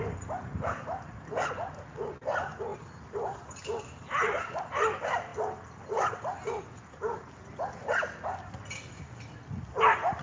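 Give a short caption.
Dog barking over and over, in quick runs of short barks.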